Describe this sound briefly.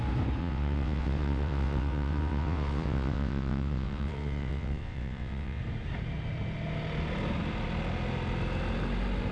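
Honda ST1300 Pan European's V4 engine running under way, its pitch rising and falling as the bike accelerates and slows, over a heavy rumble of wind on the microphone.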